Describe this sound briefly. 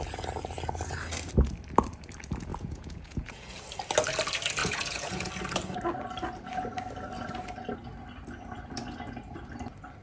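Kitchen sounds of preparing soy milk: sharp clinks and clatters of utensils against a stainless steel pot.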